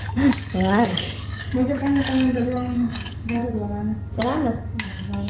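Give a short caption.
Spoon clinking and scraping against a metal bowl of dipping sauce and a plastic dish, under a person's drawn-out voice.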